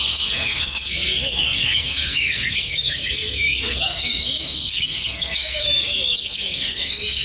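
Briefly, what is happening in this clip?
Dense chorus of many caged oriental magpie-robins singing at once: fast, overlapping whistles and chirps with no pause.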